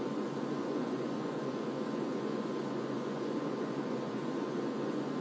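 Steady room noise, an even low hiss with a faint thin whine running through it, picked up by a phone's microphone.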